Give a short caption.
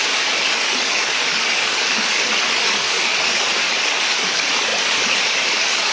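Shallow river water rushing steadily over rocks, an even, unbroken hiss of flowing water.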